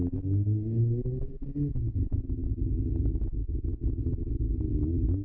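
Kawasaki ZRX400's inline-four motorcycle engine under way. It rises in pitch as the bike accelerates for about two seconds, drops sharply at a gear change, runs steadily, then climbs again near the end. Many short clicks sound over it.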